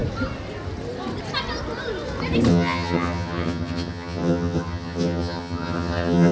Zeeheldenkwartier, Den Haag, Nederland - "Home Made Market"
Binaural recording made on the bi-annual 'Home Made Marker' in the Zeehelden Quater of The Hague.